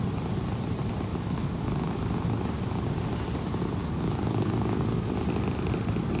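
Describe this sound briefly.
Domestic cat purring softly and steadily while being stroked, a sign it is relaxed and content.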